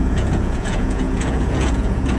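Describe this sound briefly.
Tata Hitachi crawler excavator's diesel engine running steadily under load, with scattered knocks and clatter of broken concrete and stone as the bucket works the rubble of an old culvert.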